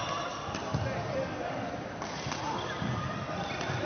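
Badminton rackets hitting shuttlecocks in a feeding drill: about four sharp clicks, the loudest right at the start. Between the hits, court shoes squeak briefly on the floor, with voices echoing in the hall behind.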